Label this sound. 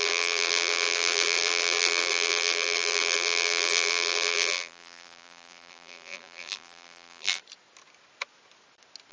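lathe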